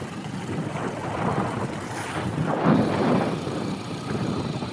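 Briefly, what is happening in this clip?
Wind rushing over the microphone of a moving vehicle, a steady rough noise that swells and fades in gusts.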